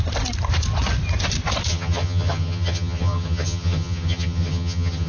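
Horse cantering on a longe line over sand footing: a run of soft, irregular hoofbeats, over a steady low rumble.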